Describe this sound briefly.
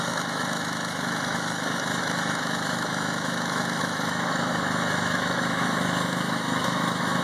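Walk-behind lawn mower engine running steadily with its blade removed.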